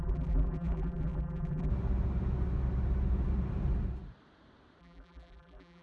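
A car driving along a highway: steady low road and engine rumble. It cuts off abruptly about four seconds in, leaving only a faint outdoor background.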